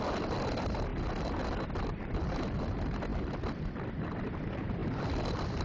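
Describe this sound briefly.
Steady rush of wind buffeting the microphone on a bicycle speeding down a long, steep downhill grade.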